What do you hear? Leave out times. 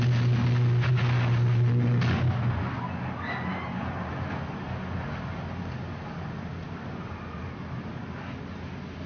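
Sustained electric arc from a short-circuit in a 110 kV substation power transformer.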